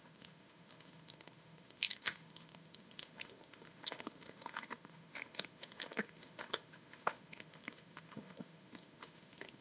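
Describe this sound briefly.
Close-miked chewing of soft, sticky nama habutae mochi, with many short wet mouth clicks and smacks.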